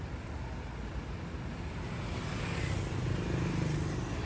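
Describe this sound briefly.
Diesel engine of a parked Hino coach bus idling, a steady low rumble, under general bus-terminal traffic noise.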